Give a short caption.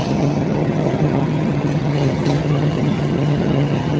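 New York City subway 4 train heard from inside a car as it pulls out of a station and runs into the tunnel: a steady rumble of wheels on rail, with a few sharp clicks.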